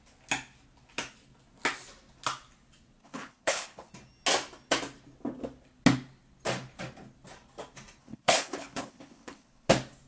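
Metal card tins being handled, opened and set down: a run of irregular sharp knocks and clicks, about two a second, a few louder clanks with a short ring.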